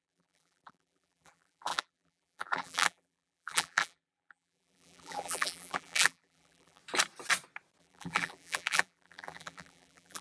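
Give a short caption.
Metal clicks and rattles from the 1891 Fosbery slide-action shotgun being handled.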